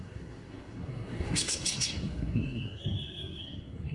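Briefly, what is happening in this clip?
Grey-cheeked bulbul (cucak jenggot) singing.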